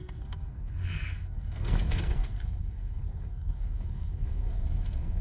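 Steady low rumble of road and engine noise inside a Toyota Fortuner's cabin as it creeps through traffic. A short horn toot sounds right at the start, and there is a brief hiss about half a second in.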